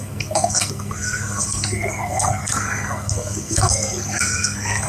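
Small plastic clicks and taps, about half a dozen scattered, as hands work the cap of a continuous ink supply system's black ink tank, over a faint steady hum.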